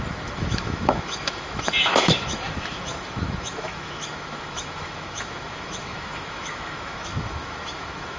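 A cricket ball bowled and played in a practice net: one sharp crack about a second in, then a quick burst of louder clacks with a brief metallic ring a second later. A faint high chirp repeats about twice a second behind it.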